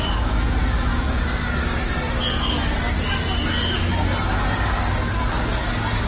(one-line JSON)
{"title": "Ministry of Education, Taiwan - Protest", "date": "2015-07-05 18:19:00", "description": "Protest march, High school students in front of the Ministry of Education to protest the government illegal", "latitude": "25.04", "longitude": "121.52", "altitude": "13", "timezone": "Asia/Taipei"}